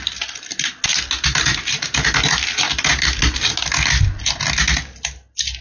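A utility knife blade cutting into a dry, crumbly block of soap, making a rapid run of crisp crunching and scraping cuts. The cutting stops near the end, with one short last cut just before the end.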